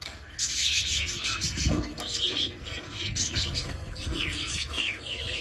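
Many small aviary birds chirping in quick, overlapping calls. There is a soft knock about two seconds in.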